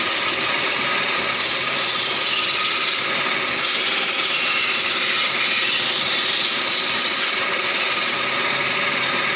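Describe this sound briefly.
Wood lathe turning a wooden leg blank while a hand-held turning chisel cuts into the spinning wood: a continuous scraping of shavings being peeled off over the hum of the lathe.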